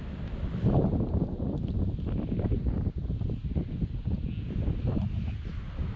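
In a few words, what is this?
wind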